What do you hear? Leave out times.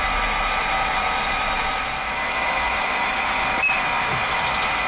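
Small milling machine spindle running steadily, a constant whine over a hiss, with its tool at the cast aluminium cylinder block.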